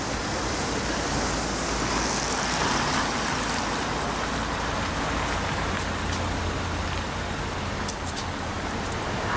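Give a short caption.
Steady road traffic noise on a city street: cars and other vehicles passing in a continuous wash of engine and tyre noise.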